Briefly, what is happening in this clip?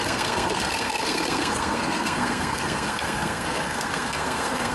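Riding noise from a moving electric bike: wind buffeting the microphone over tyre rumble on asphalt.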